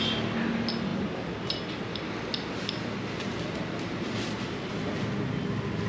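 Steady loud rumbling background noise, with a few light taps about one and a half to two and a half seconds in.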